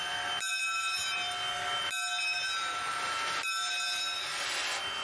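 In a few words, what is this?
locomotive bell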